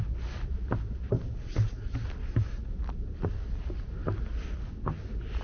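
Footsteps of a hiker walking a mountain trail at a steady pace, a little over two steps a second, each step a short knock.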